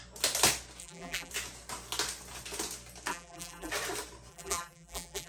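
Fingernails picking and scratching at the packing tape on a cardboard box: irregular clicks and scrapes, thinning out near the end.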